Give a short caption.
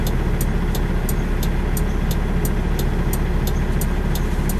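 Semi truck's diesel engine idling steadily, heard from inside the cab, with the truck stopped.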